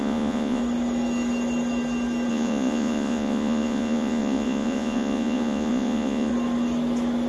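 Steady electrical hum, one unchanging tone over a faint background hiss.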